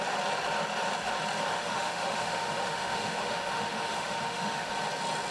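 Thermomix food processor running, its blade chopping coarsely cut vegetables with white wine: a steady motor whir with a thin high tone running through it.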